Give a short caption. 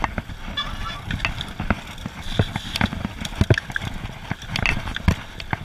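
Mountain bike clattering and rattling over a loose rocky trail, heard through a handlebar-mounted camera, with a steady rumble of wind on the microphone and frequent sharp knocks from stones and the bike.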